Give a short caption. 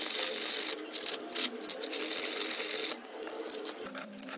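Sandpaper rubbed by hand on a peroba rosa wooden knife-handle scale: a rasping hiss in irregular back-and-forth strokes with short pauses.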